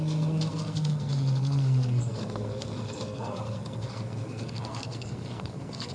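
Whitetail doe eating from a feeder trough close to the microphone: a fast, continuous run of crunching and clicking as she chews and noses through the feed. A low steady hum runs underneath and stops about two seconds in.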